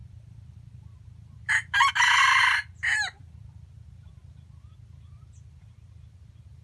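A junglefowl (wild chicken) rooster crows once about one and a half seconds in: two short notes, a long middle note, then a short falling final note.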